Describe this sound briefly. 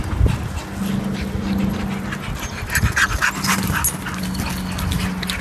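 Two pit bulls playing and running.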